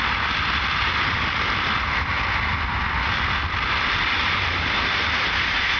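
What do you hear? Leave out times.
Freefall wind rushing over a helmet-mounted camera: a loud, steady roar of wind noise with a deep low rumble.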